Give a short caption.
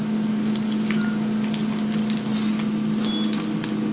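Steady low electric hum, like an appliance or fan running.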